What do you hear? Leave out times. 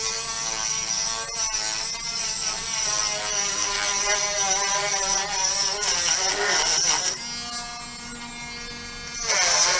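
Cheap BEF mini rotary tool running at full power, its coarse sanding drum pressed into a block of medium wood: a motor whine with sanding hiss, the pitch wavering under the load.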